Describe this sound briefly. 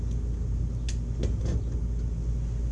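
Irregular clunks and knocks of a new brake booster being worked onto its firewall studs, hard parts knocking together about a dozen times over a steady low hum.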